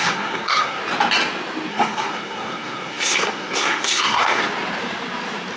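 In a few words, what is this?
dishes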